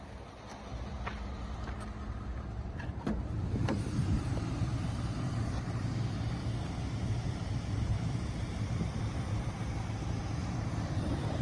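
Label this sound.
truck engine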